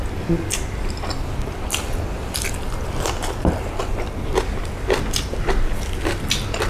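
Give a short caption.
Close-up chewing and biting of fried food (chicken sausage and crispy fried fish) eaten by hand.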